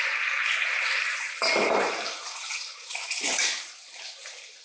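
Cajun-seasoned chicken thigh pieces sizzling in hot olive oil in a Dutch oven, just added to the pan. The sizzle dies down in the last couple of seconds, with two short knocks about one and a half seconds in and again near three and a half seconds.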